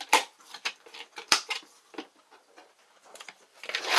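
Plastic ammo cans being handled in a plastic storage tote: a latch clicks shut at the start, followed by several light plastic clicks and knocks. About three and a half seconds in comes a louder half-second scrape as a can is slid out by its handle from among the others, then one more click.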